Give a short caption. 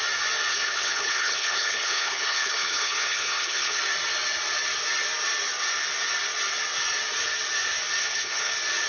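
Hand-cranked wheel of a gravity-generator rig clattering with rapid ratcheting clicks as it is turned.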